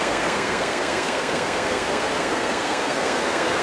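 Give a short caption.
Small wind-driven sea waves washing continuously onto a sandy beach, a steady, even rush of surf with no separate crashes standing out.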